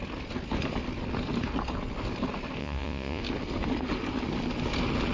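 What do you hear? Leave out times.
Mountain bike riding over rough, rocky trail: steady tyre noise with frequent rattles and knocks from the bike.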